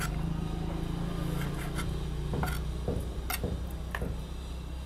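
Kitchen knife slicing raw chicken on a wooden cutting board: soft cutting and scraping with a few irregular sharp taps of the blade on the wood. A steady low hum runs underneath.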